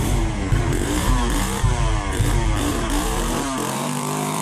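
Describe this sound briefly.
Chainsaw engine revving up and down in quick repeated blips.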